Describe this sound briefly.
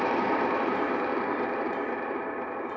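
Live band holding a loud, dense drone of sustained tones, likely distorted electric guitar through effects.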